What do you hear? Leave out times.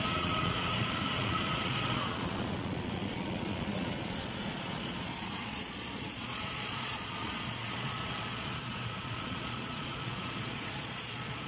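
EKO 198 conveyor nut-roasting line running: a steady hiss over a low motor hum.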